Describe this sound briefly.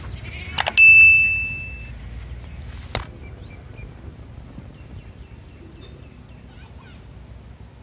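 Slingshot shooting with steel hex nuts.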